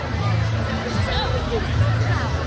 Zoom H2 recorder with SP-TFB-2 binaural microphones.
The Hague, Netherlands, 7 July 2011, 20:00